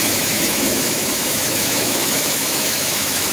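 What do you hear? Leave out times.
Thunderstorm downpour: heavy rain falling steadily.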